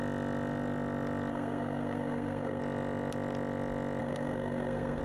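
Countertop vacuum sealer's electric pump running with a steady droning hum, drawing the air out of a plastic bag before sealing it. A low rumble joins near the end.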